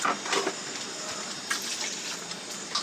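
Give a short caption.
Stainless-steel bowl and knife clinking and knocking as they are handled, a few sharp clanks.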